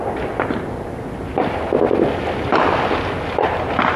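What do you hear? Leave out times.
Neighbourhood fireworks and firecrackers going off all around: irregular bangs and pops at varying distances.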